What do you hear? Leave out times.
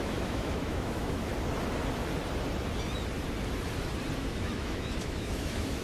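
Ocean surf breaking and washing up the shore.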